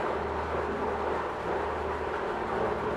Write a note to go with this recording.
Station de relevage petit bâtiment cylindrique écoré d'une peinture murale, avec des ouies permettant d'entendre ce qui se passe à l'intérieur. Vers le point de départ du sentier lacustre qui mène à la Pointe de l'Ardre.